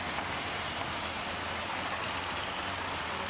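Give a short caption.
Road traffic: cars and SUVs driving past close by through an intersection, a steady rush of engine and tyre noise.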